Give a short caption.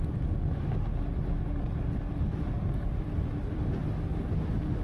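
Wind buffeting the microphone on a moving e-bike: a loud, steady low rumble.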